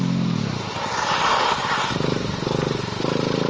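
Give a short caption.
A small mini dirt bike engine running and revving in bursts as the bike rides round a dirt track.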